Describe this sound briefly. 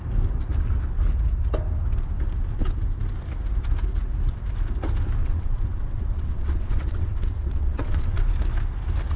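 A 2004 Cannondale F400 mountain bike rolling over a gravel path: a steady low tyre rumble with scattered small clicks and ticks throughout.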